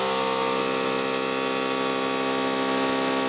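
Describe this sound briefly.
FoodSaver vacuum sealer's pump running with a steady hum as it draws the air out of a bag.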